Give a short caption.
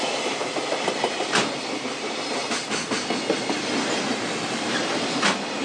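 Freight trains of container wagons, hauled by JR Freight EF210 electric locomotives, running over a level crossing.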